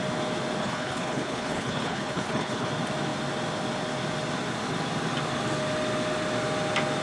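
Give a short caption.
Jones & Shipman 540 hydraulic surface grinder started from its push-button panel and running: a steady motor hum with a constant whine.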